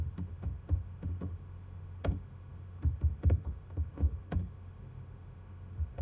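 Computer keyboard being typed on: a string of irregular key clicks, with a pause of about a second and a half near the end.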